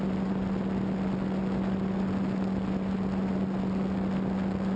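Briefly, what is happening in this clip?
Electric motor and propeller of an E-flite Apprentice RC plane, heard from a camera on board in flight: a steady, unchanging hum over a haze of rushing air.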